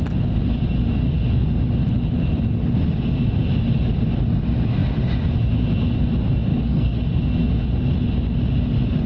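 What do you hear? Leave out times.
Tokaido Shinkansen train running at speed, heard inside the passenger car: a steady, loud rumble of wheels on track, with a fainter high hiss above it.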